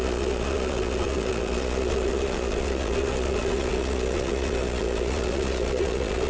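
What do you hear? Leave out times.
Aquarium air pump humming steadily as it drives a sponge filter.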